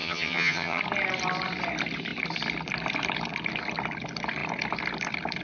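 GE dishwasher washing: water spraying and splashing inside the tub in a dense patter, over a steady low hum.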